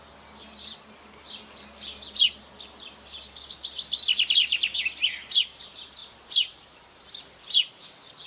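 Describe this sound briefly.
Songbird singing.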